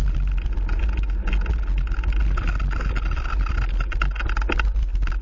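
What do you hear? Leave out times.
Mountain bike ride heard from a camera on the rider: a steady low rumble of wind buffeting the microphone, with frequent rattles and knocks as the bike rolls over the bumpy dirt trail.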